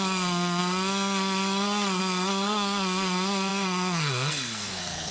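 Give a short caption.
Small two-stroke chainsaw cutting through a beech trunk at full throttle, its engine note sagging and recovering under load.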